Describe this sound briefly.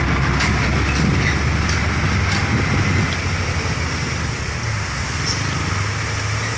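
Loaded cargo trucks' diesel engines and tyres passing one after another through a sharp bend.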